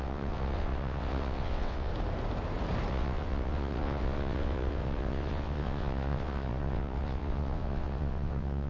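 Wind rushing steadily and loudly over a skydiver's camera microphone during the parachute descent, low over the field just before landing.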